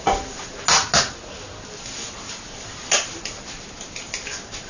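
An egg being cracked: a few sharp taps on the shell, the loudest two close together about a second in and another about three seconds in.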